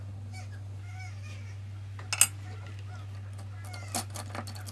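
Sharp clicks and taps of a paintbrush being handled and laid down against the palette: one louder click about two seconds in, then a cluster of small taps. A steady low hum runs underneath.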